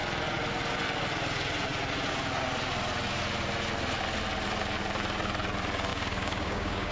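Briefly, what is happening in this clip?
A Eurocopter EC120 police helicopter circling overhead: steady rotor and turbine noise.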